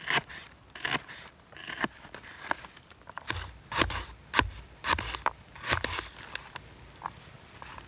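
Knife chopping vegetables on a slab of birch bark used as a chopping board: irregular crisp cuts and knocks, about one or two a second.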